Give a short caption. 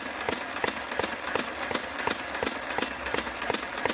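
Nerf Mega Mastodon flywheel blaster firing in full auto.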